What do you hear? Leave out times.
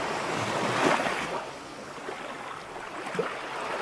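Small ocean waves washing up a sandy beach.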